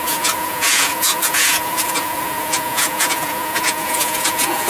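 A small stick scraping excess wet epoxy out of a slot in a model aircraft wing: two short scratchy scrapes about a second in, then light scratches and ticks.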